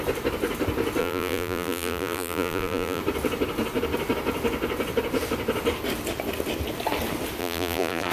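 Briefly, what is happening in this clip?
German shepherd–boxer mix panting steadily while whelping, with a few short, faint squeaks from her newborn puppy.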